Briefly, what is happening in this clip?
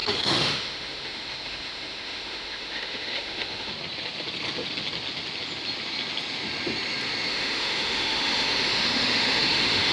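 Door-closing warning on a MÁV passenger coach: about five short high beeps.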